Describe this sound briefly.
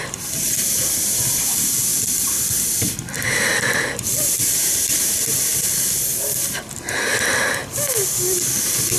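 A person blowing steadily on freshly inked fly-tying dubbing to dry the marker ink.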